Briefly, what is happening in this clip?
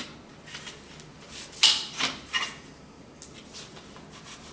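Aluminium LED light bars and frame of a grow light being handled and fitted into plastic brackets.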